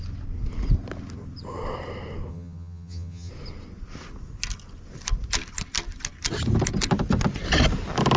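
Fishing rod and baitcasting reel being handled and stowed on a kayak: a brief rasp about one and a half seconds in, then a run of sharp irregular clicks and knocks, with rustling near the end.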